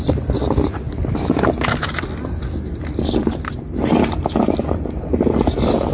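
RC rock crawler's tyres crunching and scraping over gritty granite as it climbs, with irregular sharp clicks and knocks of wheels and chassis against the rock. A faint steady high whine from its brushless electric motor runs underneath.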